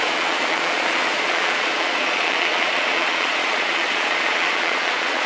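Steady rushing jet noise of an Airbus A330-300's two GE CF6 turbofans at taxi power as the airliner rolls past, an even hiss without tones or changes.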